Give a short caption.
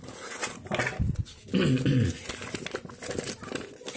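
Paper rustling and crinkling as a folded instruction leaflet and its packaging are handled and opened out.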